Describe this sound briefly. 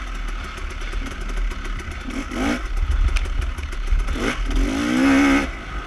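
Off-road dirt-bike engine heard up close from the bike, revving up and down as the throttle is worked over rough trail, with clatter and scraping.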